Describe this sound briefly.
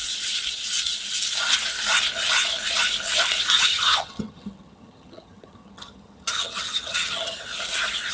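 A whisk and a silicone spatula stirring and scraping egg yolks, sugar, cornstarch and milk in a saucepan.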